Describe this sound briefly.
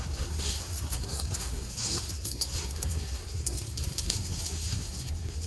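Dogs moving about and sniffing, with faint scattered jingles and rustles over a steady low rumble.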